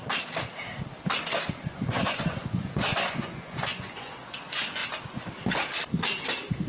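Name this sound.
trampoline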